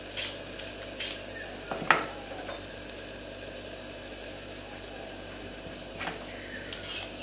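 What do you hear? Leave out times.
Handheld Y-peeler scraping the skin off a raw potato in quick short strokes, each a brief rasp.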